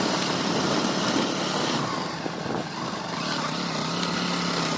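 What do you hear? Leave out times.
Small motorbike engine running on a bumpy dirt-and-grass trail, its pitch rising and falling with the throttle, with occasional knocks and rattles from the rough ground.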